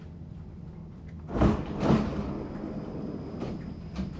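Stockholm metro train running, heard from inside the car: a steady low rumble, then two heavy thumps about half a second apart as the wheels pass over rail joints or points. A steady high whine sets in after them.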